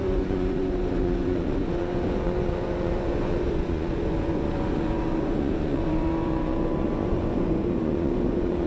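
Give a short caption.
BMW S1000RR M Carbon's inline-four engine pulling steadily at highway speed, heard from the rider's seat over steady wind rush.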